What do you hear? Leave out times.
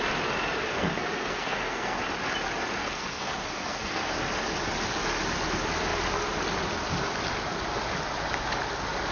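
Kobelco SK380SR excavator at work.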